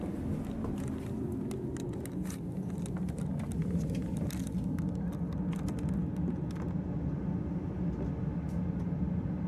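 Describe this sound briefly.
Running noise heard inside an E231 series double-deck Green car as the train pulls away from a station: a steady rumble of wheels on rail.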